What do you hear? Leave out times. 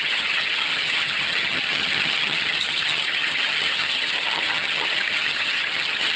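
Jengkol and chillies in sauce bubbling and sizzling in a wok, a steady hiss.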